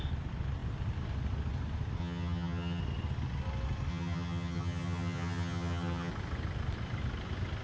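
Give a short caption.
Steady rumble of busy road traffic: cars, vans and motorcycles running past.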